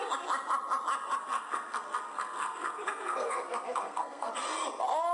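A group of men laughing hard in quick, rhythmic pulses of about four a second, with a rising high-pitched whoop near the end.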